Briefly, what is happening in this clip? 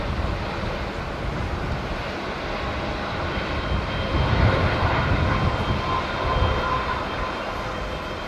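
Japan Airlines Boeing 787's jet engines running at takeoff power during its takeoff roll and liftoff: a steady jet noise with a faint whine, growing louder in the later part.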